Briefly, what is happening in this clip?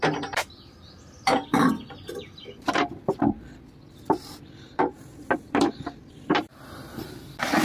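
Kitchen handling sounds: a string of clicks, clinks and knocks of utensils, rustling of a paper bread wrapper, and a knife working through a loaf and over a slice of bread.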